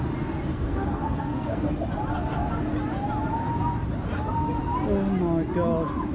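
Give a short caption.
Fabbri Eclipse/Contact fairground ride in motion: a steady low rumble and hum from the ride, with riders' voices calling out over it.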